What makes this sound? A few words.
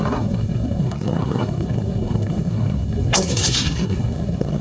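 rifle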